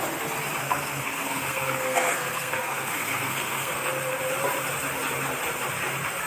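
Corn hammer mill running under load, grinding maize, driven by a single-cylinder diesel engine. A dense steady noise of the mill with the engine's even pulsing beat underneath.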